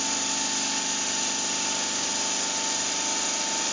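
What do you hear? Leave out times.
Bridge saw's large water-cooled circular blade cutting through a stone slab: a steady, high grinding hiss over a constant motor hum.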